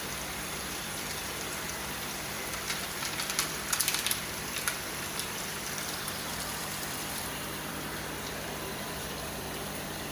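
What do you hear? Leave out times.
Steady hum and running-water noise of aquarium pumps and circulating water in the quarantine tanks.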